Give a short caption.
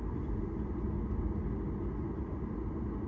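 Cabin noise inside a jet airliner taxiing: a steady low rumble from the engines at low thrust and the rolling gear, with a faint steady hum.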